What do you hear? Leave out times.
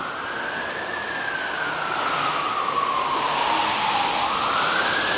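A siren wailing.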